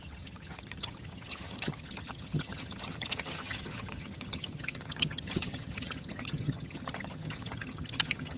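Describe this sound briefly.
Wet trickling and splashing.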